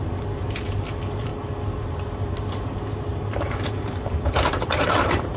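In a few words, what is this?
marker pens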